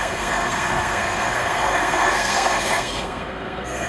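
A train running past, a steady rush of wheel and engine noise; the hissing upper part drops away abruptly about three seconds in.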